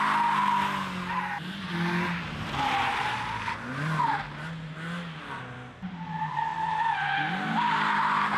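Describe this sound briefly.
Nissan S13 on a welded rear diff sliding, its tyres squealing in repeated waves while the engine revs rise and fall.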